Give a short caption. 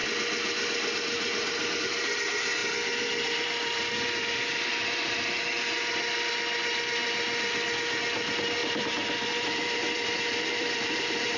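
Electric drain-cleaning machine running steadily, its motor humming while the spinning cable works through a grease clog in the kitchen drain line.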